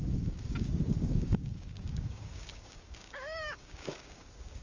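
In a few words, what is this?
gull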